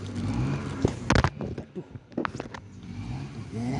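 Handling noise from objects being picked up and set down on a table: a cluster of sharp clicks and knocks about a second in, and a few more near the middle, over a steady low rumble.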